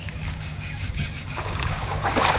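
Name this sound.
water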